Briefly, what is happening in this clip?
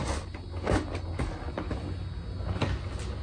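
Plates, bowls and a steel dish being set down on a wooden table: a handful of sharp knocks and clinks.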